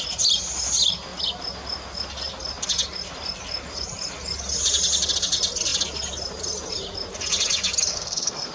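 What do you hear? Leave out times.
Insects stridulating in the grass: one keeps up a steady, fast-ticking high trill.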